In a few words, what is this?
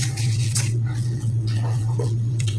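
straw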